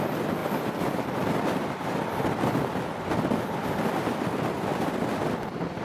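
HST passenger train running at speed: a steady rush of wheel and wind noise, with a few light clicks near the end.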